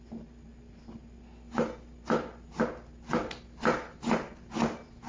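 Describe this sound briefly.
Kitchen knife chopping vegetables on a cutting board.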